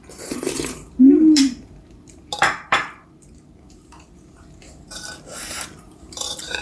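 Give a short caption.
A metal spoon clinks a few times against a ceramic bowl during a mouthful of stretchy melted cheese, with eating noises from the mouth.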